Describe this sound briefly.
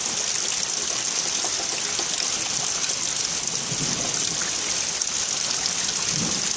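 Heavy rain falling with a steady hiss.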